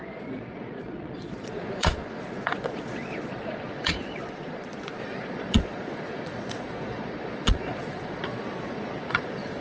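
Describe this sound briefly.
Long-handled pick striking into earth as a pit is dug by hand.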